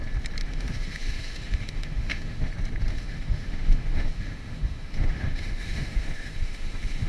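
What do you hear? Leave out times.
Mountain bike rolling over a leaf-covered dirt trail: a constant low rumble of tyres on the ground, broken by frequent short knocks and rattles of the bike over bumps.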